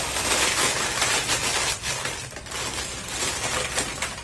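Plastic Wai Wai instant-noodle packets crinkling as they are handled and crushed, with many small scattered crackles.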